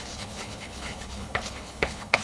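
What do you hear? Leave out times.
Chalk writing on a blackboard: faint, irregular taps and short scratchy strokes as words are written out, over a steady low hum.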